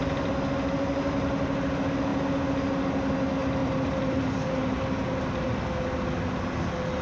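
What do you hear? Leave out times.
Cabin noise of a MAN Lion's City G articulated city bus under way: steady rumble of its rear-mounted E2876 straight-six CNG engine together with road and body noise.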